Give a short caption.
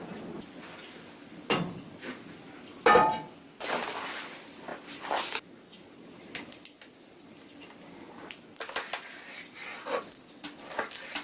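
Kitchen knife chopping raw fat on a wooden cutting board: irregular knocks of the blade against the board.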